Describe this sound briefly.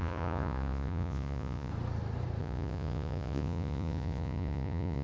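Motorcycle engine heard from the rider's camera.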